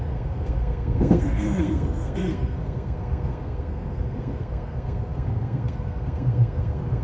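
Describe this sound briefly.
Cabin noise of a JR 383 series electric train: a steady low rumble as it runs slowly into a station.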